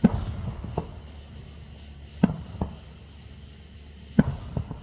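Aerial fireworks shells bursting: three loud booms about two seconds apart, each followed by one to three weaker bangs.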